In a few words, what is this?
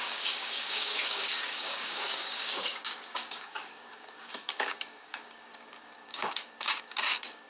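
water tap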